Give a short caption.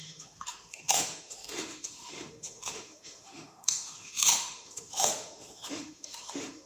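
Close-up eating sounds: wet chewing and biting with irregular sharp smacks as mouthfuls of spicy instant noodle soup are eaten.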